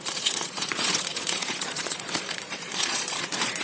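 Plastic courier mailer bag crinkling as hands grip it and pull it open, a dense run of small crackles.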